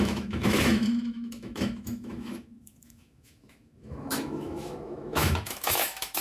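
Stainless-steel forks and knives clinking as they are lifted out of a dishwasher's cutlery basket, then a kitchen drawer sliding open and the cutlery dropped into the drawer's tray in a quick run of clinks near the end.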